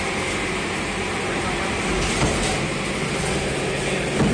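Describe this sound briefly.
A loud, steady engine drone with a low hum, and a few dull thuds of cardboard cartons being handled.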